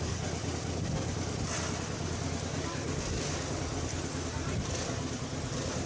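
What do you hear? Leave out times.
A motor vehicle engine idling with a steady low hum, under the murmur of a crowd, with a few brief knocks.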